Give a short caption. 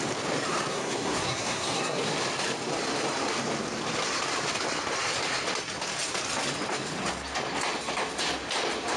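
Passenger train running along the track, its wheels clattering over rail joints over a steady rumble, heard from a carriage window.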